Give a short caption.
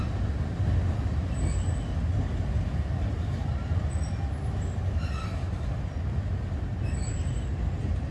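Manifest freight train rolling past: a steady low rumble of cars on the rails, with scattered short high-pitched wheel squeals and clicks.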